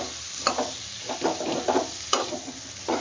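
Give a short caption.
A slotted spatula stirs and scrapes potatoes and tomatoes frying in a metal pan, over a sizzle.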